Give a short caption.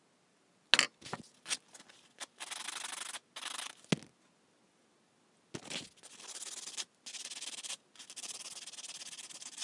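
A sanding stick rubbing back and forth on a small steel jump ring, smoothing the closed join, in several long strokes of rasping noise.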